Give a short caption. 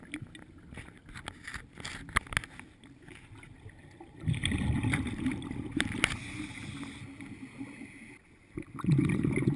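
Scuba diver breathing through a regulator, heard underwater through the camera's housing.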